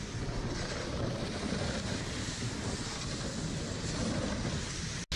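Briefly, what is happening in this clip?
Rescue sled towed over snow behind an MTT tracked vehicle: a steady rushing, rumbling noise of the moving sled and tracks, with wind on the microphone.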